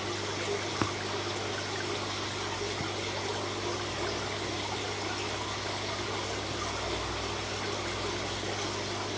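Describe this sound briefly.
Aquarium water trickling steadily, with a constant low hum underneath.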